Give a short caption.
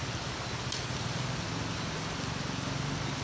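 Six sharp strokes of a blade chopping into a wooden stick.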